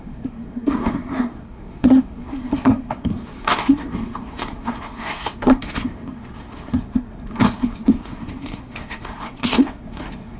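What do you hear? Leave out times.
A trading card pack's wrapper being torn open and its plastic wrap crinkled, with cards handled and set down.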